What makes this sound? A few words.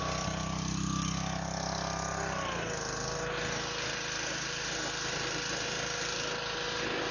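pressure washer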